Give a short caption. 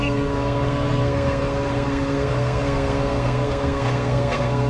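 Tractor and PTO-driven forage harvester running hard while chopping hay, a loud, steady mechanical whine.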